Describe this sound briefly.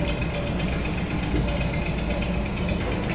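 Fingers mixing rice with bhorta on a plate, giving a few faint soft clicks and squishes, over a steady low background hum.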